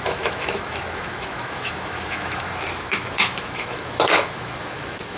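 Plastic wiring-harness ECU connector and its wires being handled: a few sharp separate clicks in the second half, one of them a short rattle.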